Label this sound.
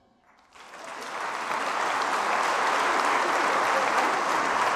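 audience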